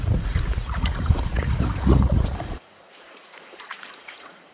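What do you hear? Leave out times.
A loaded sea kayak being paddled on calm water: paddle strokes and water sounds, with wind on the microphone at times.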